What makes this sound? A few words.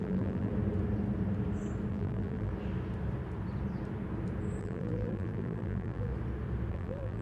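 pigeon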